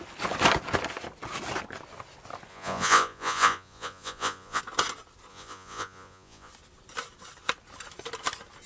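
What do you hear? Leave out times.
Cooking gear being handled and set out: irregular clinks, knocks and clatters of utensils and dishes.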